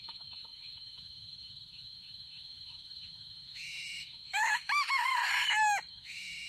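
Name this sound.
rooster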